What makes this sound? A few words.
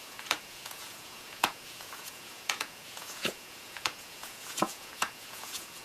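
playing cards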